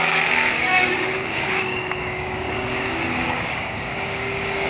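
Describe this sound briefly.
Mikado Logo 480 electric RC helicopter flying 3D aerobatics: a steady motor whine and rotor buzz that swells and fades, with a few sweeps in pitch as it turns and passes.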